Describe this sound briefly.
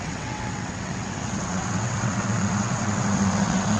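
A motor vehicle's engine hum passing by.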